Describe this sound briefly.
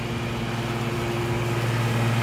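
Ride-on lawn mower's engine running steadily as it mows, its drone growing louder and softer as it moves about the lawn.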